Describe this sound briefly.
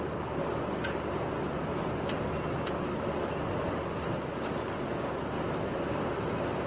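Snow-clearing train running steadily.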